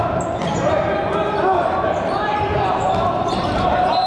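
Men's volleyball match in an echoing gym: several players' voices calling over one another, with a few sharp hits of the ball.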